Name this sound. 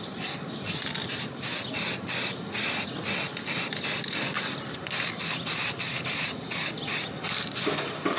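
spray can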